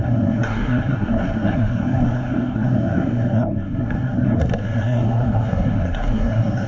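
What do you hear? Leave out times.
Ice hockey play close to the net: a loud, steady low rumble with scattered sharp clicks and knocks of sticks, puck and skates on the ice.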